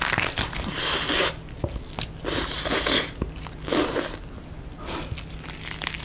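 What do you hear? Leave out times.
Bites into a roast pork knuckle (schweinshaxe): the skin crunches and the meat tears away in the teeth, in about five loud bursts with quieter crackling between them.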